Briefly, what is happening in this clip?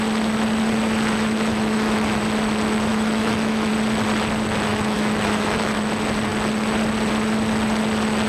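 DJI F550 hexacopter's six motors and propellers running with a steady hum, heard close up from the craft's onboard camera, with wind rushing over the microphone.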